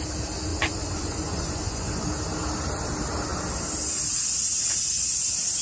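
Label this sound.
cicadas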